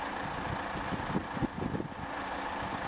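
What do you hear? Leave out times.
Heavy machinery engines running steadily in a low, even hum, with a few faint low thuds.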